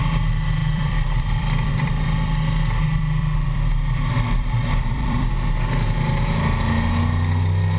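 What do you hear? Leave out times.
Backdraft TD roadster's engine at racing speed, heard from the open cockpit; its note rises and falls several times as the car accelerates and slows for corners.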